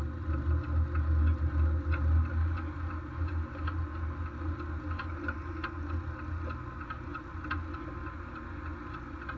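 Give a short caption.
Military armoured vehicle's engine running loudly as it drives, with much rattling and clattering from the vehicle.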